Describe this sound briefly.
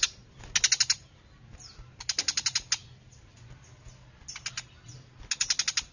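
Young tiger shrike giving harsh, rapidly rattling chatter calls in short bursts, about a dozen of them with quiet gaps between. A faint low hum runs underneath.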